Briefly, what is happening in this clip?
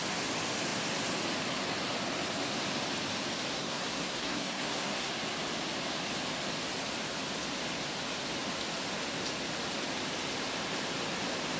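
Heavy rain falling steadily onto plants and pooled muddy runoff water: a dense, even hiss that does not let up.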